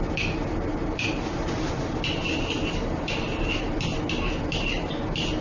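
Pen stylus tapping and scraping on an interactive whiteboard while numbers are written: two sharp taps in the first second and a half, then a run of short writing strokes, about two a second.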